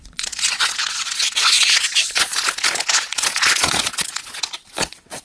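Foil wrapper of a Pokémon Sun & Moon booster pack crinkled and torn open by hand: a dense run of crackling starts about half a second in and dies away near the end.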